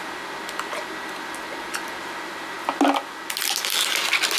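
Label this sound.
packaging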